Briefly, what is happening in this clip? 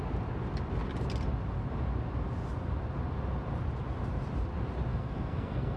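Steady in-cab road and engine noise from a 2020 Chevrolet Silverado 1500 with the 3.0 L Duramax diesel cruising at highway speed, a low rumble under tyre and wind hiss, while its diesel particulate filter regeneration is under way.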